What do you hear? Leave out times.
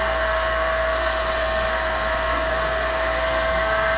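A DeWalt D26950 electric heat gun running steadily on a low setting: an even rush of blown air under a steady fan whine.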